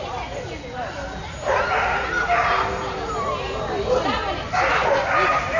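Dog barking in two short spells, about one and a half seconds in and again about four and a half seconds in.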